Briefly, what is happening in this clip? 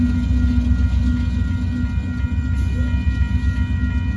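Railroad crossing bell ringing steadily over the low rumble of a departing Union Pacific freight train's rear locomotives.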